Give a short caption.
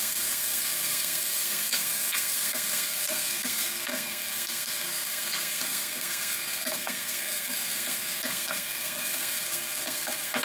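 Pork liver pieces sizzling steadily in a nonstick frying pan, with frequent sharp clicks and scrapes of a wooden spoon against the pan as they are stirred.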